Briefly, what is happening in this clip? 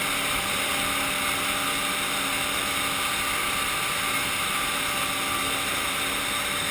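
Ski-Doo snowmobile engine running steadily at cruising speed.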